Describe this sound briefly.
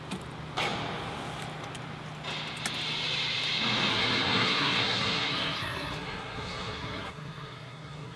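Car seatbelt pulled across and buckled.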